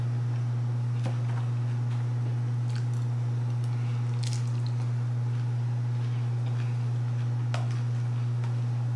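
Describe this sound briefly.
A steady low hum runs throughout, with a few faint clicks and crunches of someone eating a salad.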